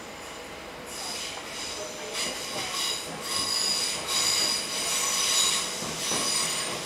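Train wheels squealing on the rails in a series of shrill, uneven swells that start about a second in.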